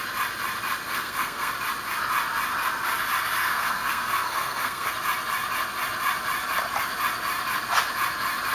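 Tsunami DCC sound decoder in a Bachmann HO-scale geared steam locomotive model playing an even, rapid exhaust chuff through the model's small, tinny speaker as it runs. A single sharp click about seven and a half seconds in.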